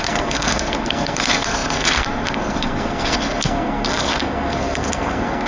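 Light, scattered clicks and crinkles of trading cards and a card-pack wrapper being handled.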